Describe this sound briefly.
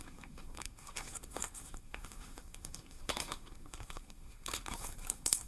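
Small plastic bead bag crinkling as it is handled and folded, in short irregular rustles.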